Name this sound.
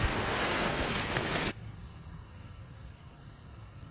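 insects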